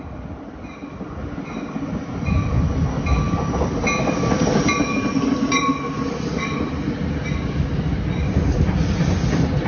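NJ Transit Multilevel commuter train pulling into the station, its bell ringing about twice a second as it approaches. The rumble of its wheels grows louder as the cars pass close by, and the bell stops about two-thirds of the way through.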